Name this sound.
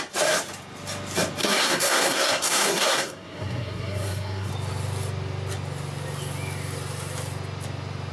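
hand saw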